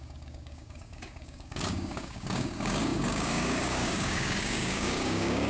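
Harley-Davidson Breakout's V-twin with Vance & Hines exhaust idling, then revving sharply about one and a half seconds in as the bike pulls away. It accelerates hard and loud for about three and a half seconds before the sound drops off abruptly near the end.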